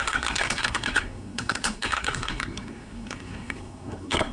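Typing on a computer keyboard: two quick runs of keystrokes in the first half, then a single louder key press near the end.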